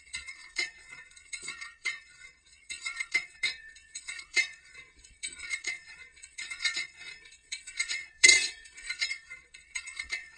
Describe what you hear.
METLImpt Sai Weapon Foley Scrape, Glass Bowl, Long
I recorded my Sai to get a variety of metal impacts, tones, rings, clangs and scrapes.
metal, strike, impact